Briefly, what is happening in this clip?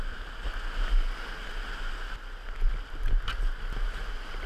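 Whitewater rapids rushing around a kayak as it runs them, the noise rising and falling in surges, with low thumps and a few sharp clicks.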